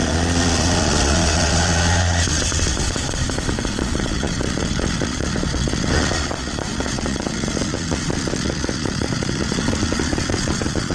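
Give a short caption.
Twin Phantom 85 two-stroke bicycle engines running together on a motorized bicycle under way, a dense, rapid popping.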